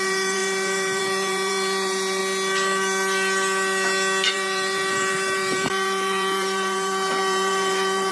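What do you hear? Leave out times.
Steady machine hum in a workshop: several pitched tones held unchanging.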